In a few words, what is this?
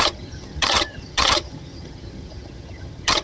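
camera shutter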